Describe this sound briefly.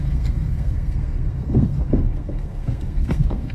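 Car engine running at idle, heard from inside the cabin as a steady low rumble that slowly eases off.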